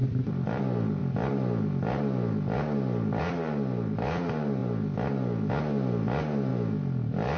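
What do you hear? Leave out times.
Yamaha Jupiter 200cc single-cylinder four-stroke engine being blipped, about a dozen quick revs that rise and fall in quick succession.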